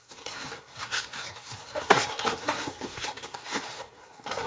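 Cardstock sheets and a cardboard kit box being handled: paper rustling and sliding, with a sharper tap about two seconds in.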